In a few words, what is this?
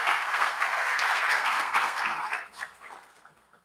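applause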